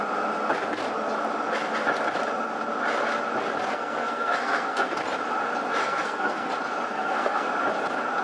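Melbourne tram running along street track: a steady rumble of wheels on rail with a constant high-pitched tone and a few scattered clicks.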